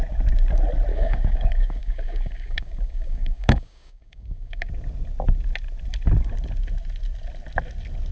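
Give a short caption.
Muffled underwater water noise picked up by a camera held below the surface while snorkelling: a low rumble and sloshing of moving water.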